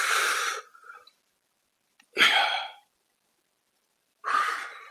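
A man breathing out hard three times during a deep kneeling stretch: breathy sighing exhales a couple of seconds apart, the first one the longest, with silence between them.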